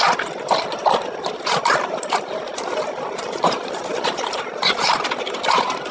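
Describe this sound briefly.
A person chewing with the mouth open and smacking the lips while eating chicken curry and rice by hand: a dense run of irregular wet clicks and smacks.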